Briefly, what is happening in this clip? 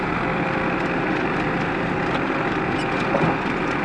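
The diesel engine of a JCB 3DX backhoe loader runs steadily under load while it digs and loads soil.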